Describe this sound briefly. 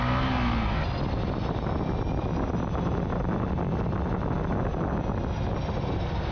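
Motorcycle being ridden along a road: a steady engine note under wind rushing over the camera microphone.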